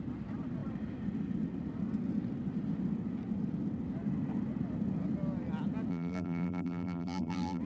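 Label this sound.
vehicle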